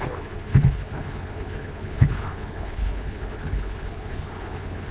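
Steady low electrical hum and hiss from the recording setup. Two soft knocks come through it, one about half a second in and another about two seconds in.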